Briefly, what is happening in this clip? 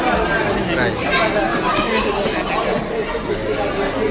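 Speech: people talking, with chatter in the background.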